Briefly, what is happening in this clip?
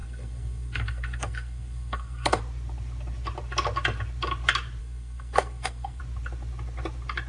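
Hand screwdriver turning out screws from the plastic bottom of a Sony XDR-F1 HD radio: irregular small clicks and ticks of the tool.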